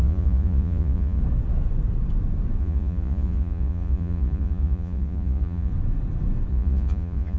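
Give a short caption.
Steady engine and road rumble of an ambulance driving, heard from inside the cab.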